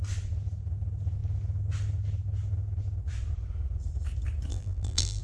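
Steady low mechanical hum, with a few light clicks and rustles over it.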